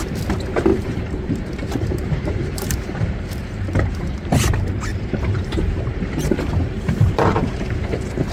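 A small fishing boat's engine running with a steady low hum, with scattered knocks and clatter aboard; a sharp knock about three-quarters of the way through is the loudest sound.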